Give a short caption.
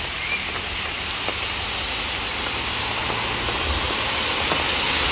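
Steady summer rain falling on trees, grass and pavement.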